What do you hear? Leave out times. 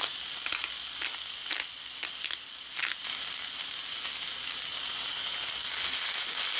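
Food frying in oil in a square omelette pan, sizzling, with chopsticks clicking against the pan.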